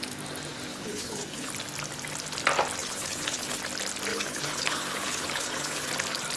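Shrimp sizzling and crackling in a pan of thick sauce while it is stirred, with two brief louder scrapes of the utensil against the pan, about two and a half seconds in and near the end.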